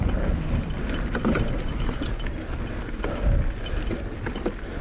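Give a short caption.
Cannondale Scalpel full-suspension mountain bike riding a dirt downhill trail: a steady low rumble from the tyres on the ground, with frequent metallic rattles and clicks from the bike throughout.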